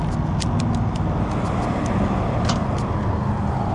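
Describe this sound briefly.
Steady low rumble, with many light clicks and taps from hands handling a bait bucket and fishing tackle.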